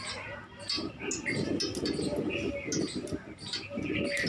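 Birds chirping in many short, sharp calls, with an uneven low sound underneath that comes in patches from about a second in.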